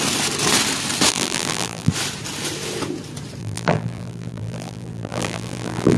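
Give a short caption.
Old protective plastic film being peeled off a corrugated clear plastic roofing sheet, crinkling and crackling as it comes away. The film has been stuck on for a long time and peels off hard.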